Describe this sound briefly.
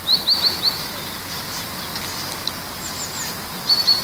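A small bird calling.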